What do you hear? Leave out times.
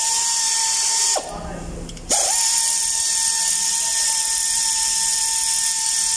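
Pneumatic air ratchet spinning a bolt out of the camshaft timing sprocket, a steady whine over air hiss.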